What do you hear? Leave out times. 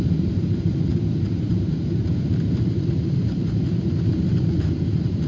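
Airliner cabin noise: the jet engines and rushing air make a steady, loud, low rumble that is heard from inside the passenger cabin.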